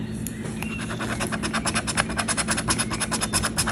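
A coin scratching the coating off a scratch-off lottery ticket in quick, even strokes, starting about half a second in.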